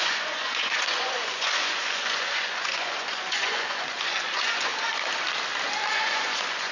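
Ice hockey play on a rink: skate blades scraping the ice, with a scattering of sharp clacks from sticks and puck and indistinct shouts from players.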